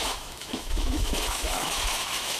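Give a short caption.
Clear plastic wrapping crinkling and rustling as a boxed MacBook Pro is handled and unwrapped, with scattered sharp taps and clicks from the box.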